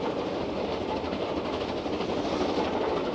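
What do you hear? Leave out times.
Two QJ-class steam locomotives double-heading a freight train, the sound of the train growing steadily louder as it draws nearer.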